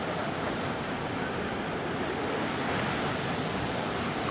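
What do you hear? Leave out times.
Ocean surf breaking and washing toward shore, a steady rush of waves.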